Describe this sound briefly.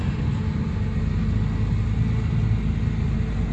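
Heavy diesel engines running steadily: a Volvo EC210 tracked excavator working while it loads a ten-wheel dump truck.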